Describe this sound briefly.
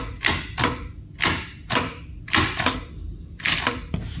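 Typebar mechanism of a cutaway demonstration typewriter, worked by repeated key presses.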